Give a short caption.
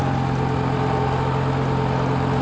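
Tractor engine running at a steady speed with a constant low hum, pulling a rear grading blade through soft soil.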